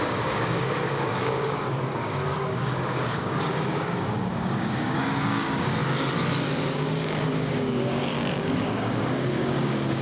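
A pack of dirt modified race cars' V8 engines running hard around the track. It is a dense, steady drone, and the engine notes waver up and down as cars pass.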